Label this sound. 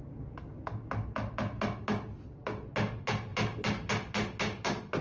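hammer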